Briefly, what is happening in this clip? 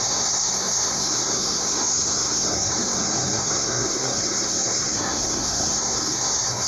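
Hand-held hair dryer running steadily, a loud, even, airy hiss, as it blow-dries wet hair during a brush-out.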